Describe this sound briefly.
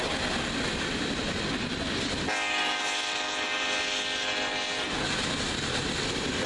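Lead BNSF SD70ACE diesel locomotive's multi-chime air horn sounding two long blasts, a short one and a final long one, the grade-crossing warning pattern, with the short blast the loudest. Under it, the steady rumble of the passing locomotives and loaded coal cars rolling over the rails, growing louder as the train comes by.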